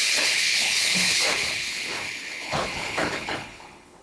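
Loud hiss of compressed air venting from a JR 113 series electric train car's air system, fading away over about four seconds. Several irregular knocks from the wheels and running gear sound under it.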